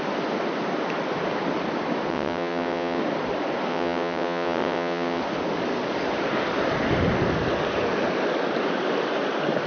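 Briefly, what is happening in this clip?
Steady rush of river water flowing.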